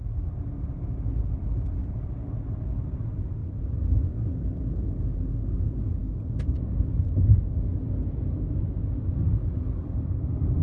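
Steady low rumble of a car driving at freeway speed, heard from inside the cabin: road and engine noise, with a light click about six and a half seconds in.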